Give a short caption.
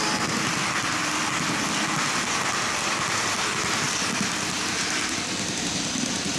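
TOMIX N-gauge model trains, an Odakyu 50000 VSE and a 4000 series, running on superelevated track.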